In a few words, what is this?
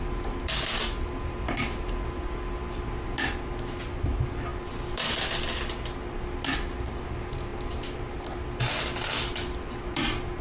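Go stones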